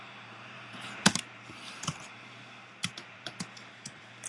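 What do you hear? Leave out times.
Irregular clicks of a computer keyboard and mouse, about a dozen sharp taps spread unevenly.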